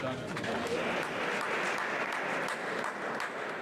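About ten sharp, irregular clacks or knocks a few tenths of a second apart, over a background murmur of voices.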